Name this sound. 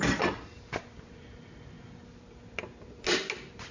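clicks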